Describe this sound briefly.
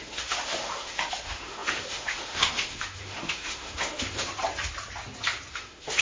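Footsteps in wellington boots splashing and sloshing through shallow water and mud, an irregular run of steps.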